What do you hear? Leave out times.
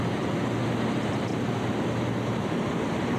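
Steady rushing din of many hot-air balloons being inflated together inside a huge hangar: burners and inflator fans running at once, with a low hum that drops out and returns a few times.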